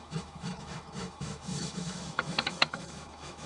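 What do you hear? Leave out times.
Ink drawing pen scratching across paper in quick, loose strokes.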